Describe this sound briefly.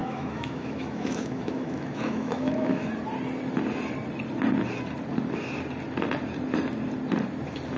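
Close-mouthed chewing of chalk pieces soaked in kaolin paste, with many small, irregular crunches and crackles.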